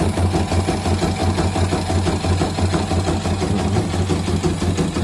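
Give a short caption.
CNY portable embroidery machine stitching a design, its needle running in a fast, even clatter over a steady motor hum. This is a test run after repairing a machine that had been completely dead.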